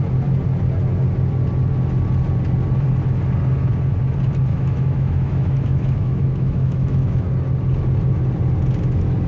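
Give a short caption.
Steady diesel bus engine drone and road noise, heard from inside the cab of a bus cruising on the highway. It holds a constant low hum with a faint whine above it.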